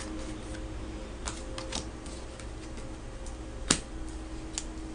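Tarot cards being handled: scattered light clicks and snaps, the sharpest about four seconds in, over a faint steady hum.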